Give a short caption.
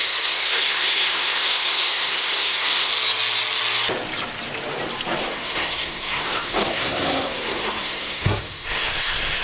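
Power tool lightly grinding the gasket mating faces of aluminium engine covers (oil pan and timing cover): a steady, hissing whir in several stretches that change abruptly.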